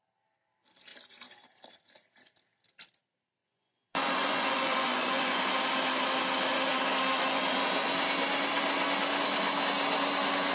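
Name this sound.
mixer grinder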